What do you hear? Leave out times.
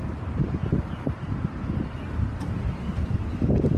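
Wind buffeting the microphone.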